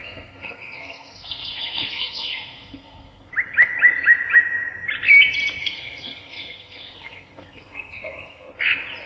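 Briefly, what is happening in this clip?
A songbird singing in repeated short phrases of quick chirps and trills.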